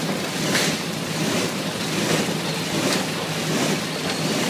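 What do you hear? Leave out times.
Packaging-line machinery running.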